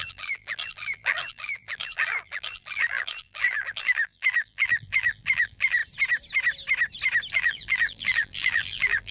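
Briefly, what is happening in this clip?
Grey francolin calling. Scattered short notes come first.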